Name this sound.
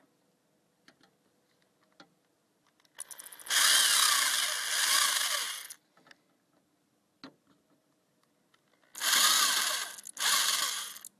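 electric drill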